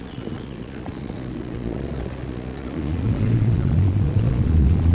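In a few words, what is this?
vehicle engine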